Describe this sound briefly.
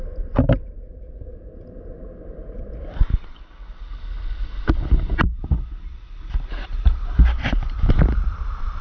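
Stream water heard from underwater through a GoPro's waterproof housing, a muffled low rumble with a few sharp knocks.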